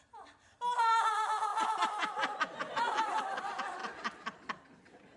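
A woman's loud, theatrical sexual moan performed on stage. About a second in, it starts as a high, held cry that breaks into quick rhythmic pulses, about five a second, and it fades out near the end.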